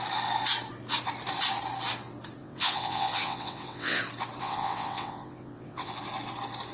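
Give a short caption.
Clockwork of a small wind-up toy dinosaur being wound by hand: irregular ratcheting clicks, with stretches of whirring from the gears that stop and start again several times.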